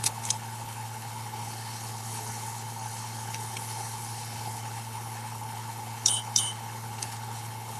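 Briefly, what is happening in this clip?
A steady low background hum, with a few small clicks and taps of makeup items being handled.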